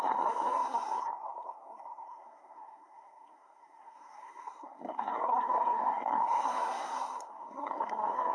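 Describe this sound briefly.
Scuba diver breathing through a regulator underwater.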